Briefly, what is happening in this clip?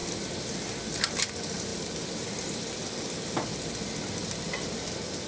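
Raw meatballs sizzling in oil in a stainless steel frying pan on medium heat, a steady frying hiss. A few sharp clicks sound as more meatballs are dropped in with a metal cookie scoop.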